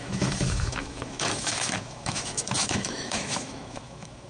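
Paper rustling and crinkling as sheets are handled, with a couple of sharp clicks about two and a half seconds in.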